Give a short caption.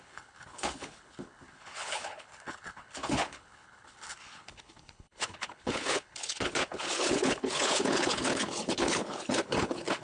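Small mixed objects clattering, knocking and scraping as they are tossed and slid off a plastic folding table into a clear plastic storage tub.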